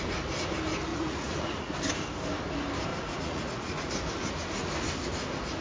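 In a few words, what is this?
colour pencil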